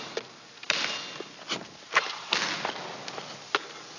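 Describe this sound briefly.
Basketball dribbled on a hardwood gym floor: a string of sharp, unevenly spaced bounces that echo in the gym.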